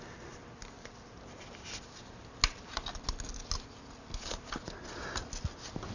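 Scattered small metal clicks and clinks of band-type oil filter wrenches being handled and fitted around a motorcycle oil filter, with one sharper click about two and a half seconds in.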